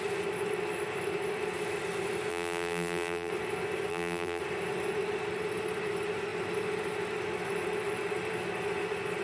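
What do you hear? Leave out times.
Wood lathe running steadily with a long wooden table-leg blank spinning, a continuous motor hum.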